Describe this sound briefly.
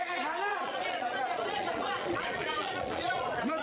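Overlapping voices of several people talking at once, with no single voice clear.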